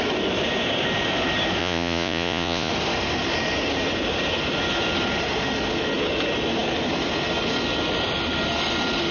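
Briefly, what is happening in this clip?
Freight train's autorack and tank cars rolling past close by: a steady, loud rumble and rattle of steel wheels on the rails, with a faint steady high tone above it.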